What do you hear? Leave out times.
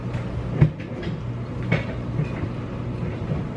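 Several knocks and clunks of cookware being shifted about in a low kitchen cabinet, over the steady hum of a running kitchen appliance.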